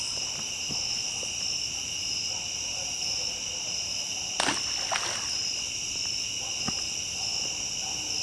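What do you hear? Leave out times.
Steady chorus of night insects, crickets among them, in several high bands, one of them pulsing in a fast chirping rhythm.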